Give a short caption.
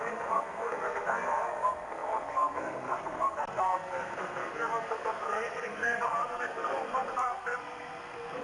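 Many overlapping voices of spectators talking, a steady babble with no single clear speaker.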